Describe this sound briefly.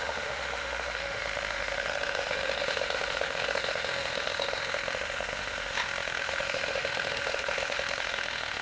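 Yamaha 50 hp outboard motor running with its cowling off.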